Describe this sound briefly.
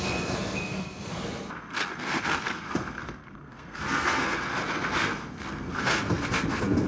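Storm wind and heavy rain, the wind buffeting the microphone in uneven gusts.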